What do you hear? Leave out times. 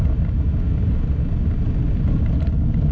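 Steady low rumble of a vehicle driving along a city road, heard from on board.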